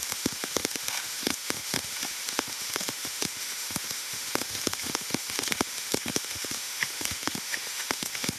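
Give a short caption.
Heavy rain falling on flooded ground and puddles: a steady, dense patter of many drop impacts.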